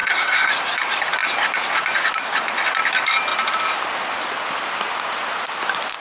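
Metal spoon stirring in a metal cup, clinking against the sides about three times a second, each clink ringing briefly; the stirring stops about four seconds in.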